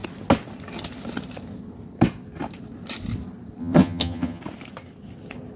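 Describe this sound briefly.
Digging tool striking into the hard earth of a termite mound.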